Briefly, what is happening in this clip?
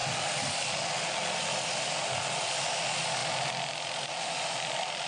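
Electric sheep shears with a one-third-horsepower motor, running steadily as the handpiece cuts through a sheep's fleece.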